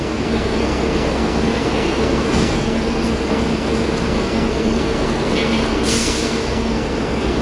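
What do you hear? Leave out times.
A parked coach bus idling.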